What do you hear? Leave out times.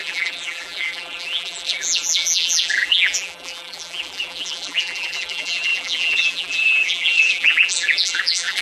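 Common nightingale singing: a string of varied phrases made of rapid repeated notes, trills and whistles, separated by short pauses.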